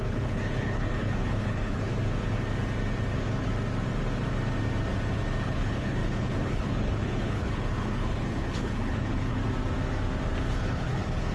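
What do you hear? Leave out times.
Boat engine running steadily under way, an even drone that shifts slightly in pitch now and then.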